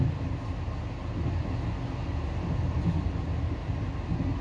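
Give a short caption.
A moving passenger train heard from on board: a steady, low running noise of the carriage underway, with no distinct rhythm of wheel clicks.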